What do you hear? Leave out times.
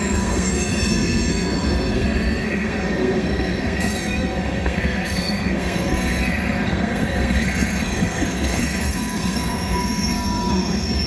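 Empty ethanol train's tank cars rolling past, wheels rumbling steadily on the rails, with high-pitched wheel squeals that come and go.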